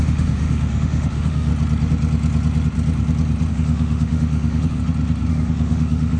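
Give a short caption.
2002 Honda VFR800's V4 engine idling steadily through a Delkevic full aftermarket exhaust, warming up after a cold start.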